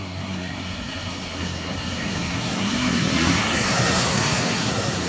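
A light box truck driving past close by: its engine note and tyre noise grow louder to a peak about four seconds in, then ease off.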